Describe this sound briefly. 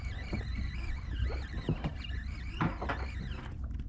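Steady low rumble of the boat, with scattered clicks and knocks from a conventional jigging reel being handled and cranked.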